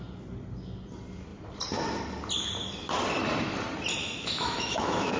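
Badminton rally: rackets striking the shuttlecock in a run of sharp, ringing hits starting about one and a half seconds in, with shoes squeaking on the court floor.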